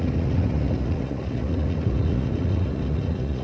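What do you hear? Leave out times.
Car cabin noise from a car driving on wet roads: a steady low engine and tyre rumble.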